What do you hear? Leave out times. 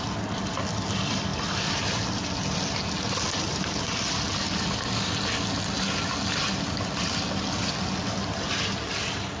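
Mutton pieces sizzling in hot oil in a pan, stirred with a wooden spatula.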